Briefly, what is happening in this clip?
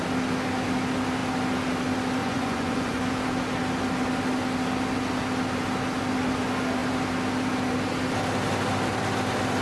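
Steady machinery hum and rush of air, with a constant low drone, typical of the air-conditioning and equipment running in a hangar.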